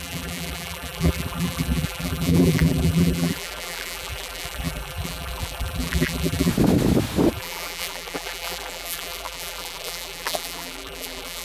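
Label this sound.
crossbow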